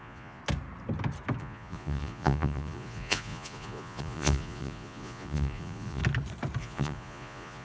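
Kayak hull pushing through bare branches: twigs scraping and cracking against the hull, with irregular knocks and thumps. It starts suddenly about half a second in and dies away near the end.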